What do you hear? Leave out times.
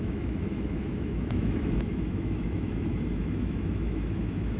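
Jet airliner cabin noise heard from a window seat during the night descent: a steady, deep rumble of engines and airflow.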